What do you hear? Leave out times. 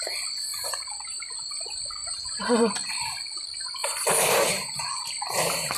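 Water splashing and dripping in a few short bursts as a toddler is washed by hand with water from a shallow stream pool.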